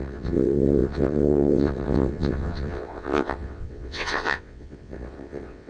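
Footsteps crunching through snow and dry brush scraping against clothing and gear, with a few sharp twig snaps or clicks, the sharpest a little under three and a half seconds in.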